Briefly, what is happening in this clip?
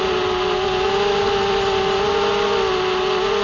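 Small FPV racing quadcopter (ZMR250 frame on a 4S battery), its brushless motors and propellers whining as it flies.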